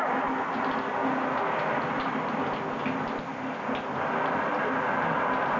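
Shower water running, a steady even spray falling on the hand and tiled wall.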